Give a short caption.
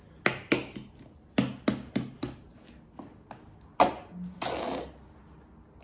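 Irregular sharp clicks and taps with a few short rustling stretches: a plastic squeeze bottle of sauce and paper and cardboard fast-food packaging being handled on a table.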